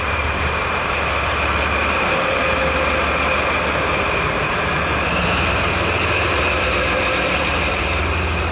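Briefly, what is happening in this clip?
A freight train running past, with a heavy low rumble over steady wheel-on-rail noise.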